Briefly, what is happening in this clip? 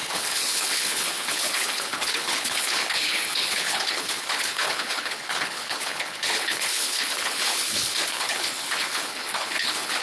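Rain pattering: a steady crackling hiss of many fine drops.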